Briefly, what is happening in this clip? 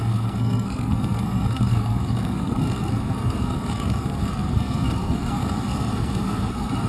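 Steady rumble of a bicycle rolling on wet pavement: tyre and wind noise picked up by the handlebar-mounted GoPro Hero 2.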